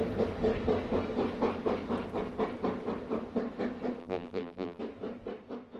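Steam locomotive working, its exhaust beats coming in an even rhythm of about four or five chuffs a second, fading away toward the end.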